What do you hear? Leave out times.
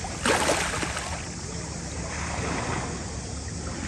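Small waves of a calm Mediterranean sea lapping onto a pebble and sand shore.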